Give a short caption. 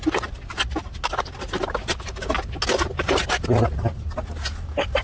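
Irregular light clicks, taps and rustles of hands fitting an electric condenser fan back into place in front of the radiator.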